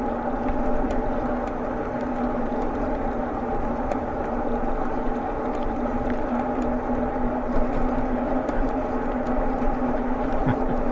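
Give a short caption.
Eahora Juliet e-bike rolling at a steady speed: a steady hum from its motor and tyres that holds one pitch throughout, over a low rumble.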